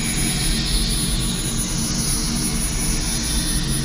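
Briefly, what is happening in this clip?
Dark, noisy drone: a steady low rumble with a hiss that slowly sweeps up and down in pitch, like a jet engine.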